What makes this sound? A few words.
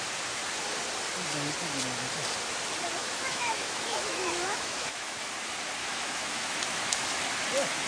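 stream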